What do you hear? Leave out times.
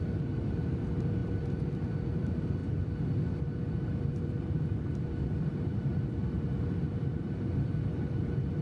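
Jet airliner cabin noise heard from a window seat.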